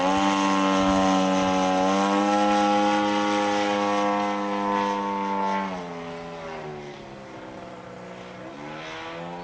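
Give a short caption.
RCGF 55cc two-stroke gas engine and propeller of a giant-scale RC aerobatic plane in flight, its note dipping and climbing in pitch several times as it flies.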